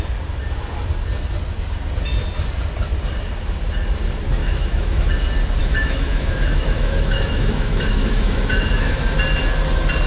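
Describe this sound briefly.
Amtrak passenger train with bilevel Superliner cars rolling past on curved track: a steady low rumble of wheels on rail, with short, high-pitched wheel squeals coming again and again.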